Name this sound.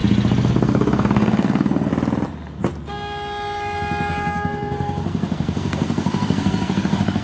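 truck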